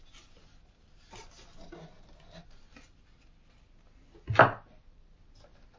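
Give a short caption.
Scattered clicks, taps and knocks of a foam RC plane's wing and plastic parts being handled and fitted onto the fuselage.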